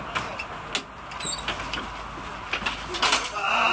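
Ambulance stretcher being loaded: scattered sharp clicks and knocks over a steady low vehicle hum, with voices starting near the end.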